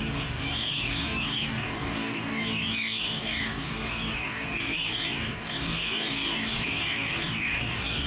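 Red-whiskered bulbuls chirping and calling almost without pause, in quick short notes, some falling in pitch. A faint low steady hum runs underneath.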